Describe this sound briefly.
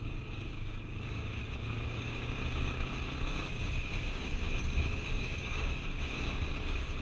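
Motorcycle riding along a country road, its engine running steadily under heavy wind rush on a helmet-mounted microphone.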